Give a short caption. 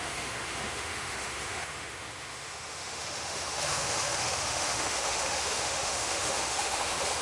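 Shallow river water flowing and rippling over stones, a steady rushing babble.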